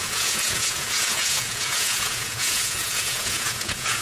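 Somen noodles sizzling in a hot frying pan while being tossed with chopsticks: a steady hiss with repeated short swishes as the noodles are turned, and a light click near the end.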